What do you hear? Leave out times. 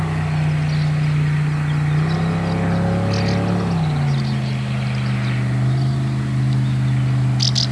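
Baja 240 motorboat's V8 engine running at low speed.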